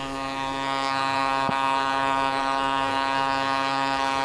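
Aerovel Flexrotor tail-sitter drone hovering in thrust-borne flight, its engine and propeller giving a steady droning hum that grows a little louder. A single sharp click comes about a third of the way in, and a few ticks near the end.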